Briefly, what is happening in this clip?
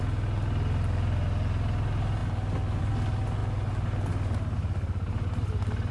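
ATV engine running at a steady, even speed while being ridden, a loud low drone with no revving.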